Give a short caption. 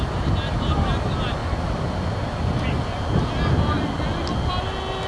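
Constant low rumble of wind on the microphone.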